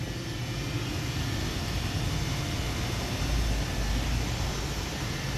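iRobot Roomba 960 robot vacuum running across a tile floor, its vacuum motor and brushes giving a steady whirr. The seller calls it very quiet, as a low-hours unit whose vacuum motor has not yet dried out and started to squeal.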